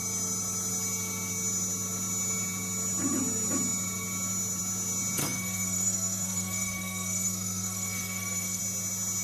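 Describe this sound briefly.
Spindle of a small DIY CNC mill running with a steady high-pitched whine over a low electrical hum.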